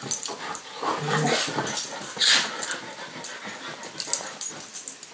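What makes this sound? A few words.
dog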